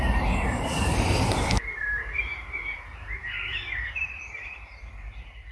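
Garden birds singing and chirping, with a low rumble on the microphone for the first couple of seconds. After an abrupt cut about two seconds in, the birdsong goes on more faintly.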